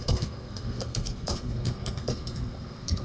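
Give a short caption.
Typing on a computer keyboard: faint, quick, irregular keystrokes in short runs with brief pauses between them.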